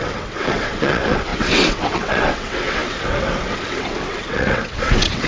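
Mountain bike riding down a dirt trail: tyre noise and the rattle and clicking of the bike, with heavy knocks a little after four and a half seconds in.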